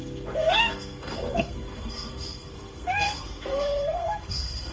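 Small kitten mewing several times in short, high calls that rise in pitch, with one longer wavering call a little before the four-second mark.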